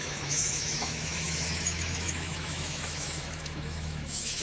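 Stick brooms scratching and sweeping across wet pavement, over the steady low hum of an idling engine.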